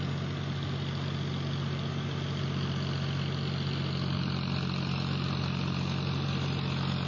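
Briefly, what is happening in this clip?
John Deere 5050D tractor's three-cylinder diesel engine running steadily as it pulls a Shaktiman rotavator through a flooded paddy field.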